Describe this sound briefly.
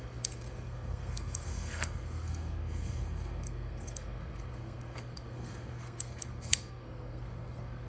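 Small hardware being handled off-camera: a few faint clicks and light handling noise.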